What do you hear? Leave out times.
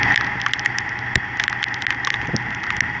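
A Freightliner dump truck's Cummins N14 diesel engine running.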